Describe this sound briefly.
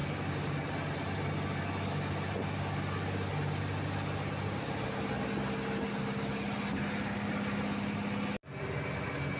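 A heavy truck's engine drones steadily, heard from inside the cab while cruising on the highway.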